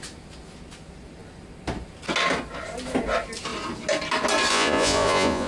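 Metal pots and pans clattering and clanking as they are pulled from a kitchen shelf. The clatter starts about two seconds in, with short ringing after some knocks, and gets busier towards the end.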